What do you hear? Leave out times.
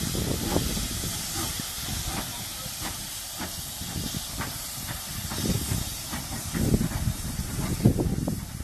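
Hunslet saddle tank steam locomotive hissing steam at a standstill.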